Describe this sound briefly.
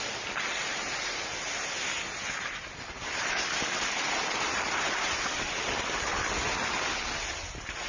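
Edges scraping and hissing as they side-slip across thin, lumpy early-season snow, with wind on the microphone. The scrape swells into louder surges several times.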